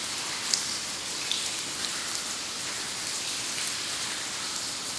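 Water dripping in a cave: scattered single drops, the sharpest about half a second in, over a steady hiss.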